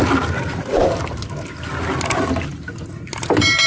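Wet triple net (trammel net) being hauled aboard a fishing boat, seawater running and dripping off the mesh. A sharp knock comes about a second in, and a short steady tone sounds near the end.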